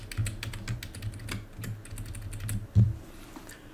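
Typing on a computer keyboard: a quick run of keystrokes, then one louder thump about three seconds in, with only a few keystrokes after it.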